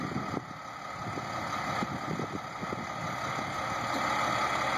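Flatbed tow truck's engine running steadily at idle, a low rumble under a rushing hiss that grows slowly louder.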